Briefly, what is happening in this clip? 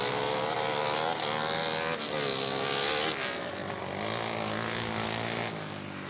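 Racing motorcycle engines revving hard, their pitch climbing repeatedly and dropping back as the riders accelerate and shift gears.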